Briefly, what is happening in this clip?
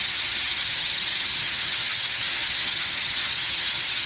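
Cauliflower, carrot and greens sizzling in a hot nonstick frying pan, a steady, even hiss.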